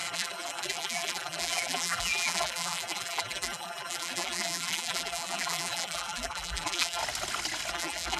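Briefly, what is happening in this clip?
Steady outdoor hiss like trickling water.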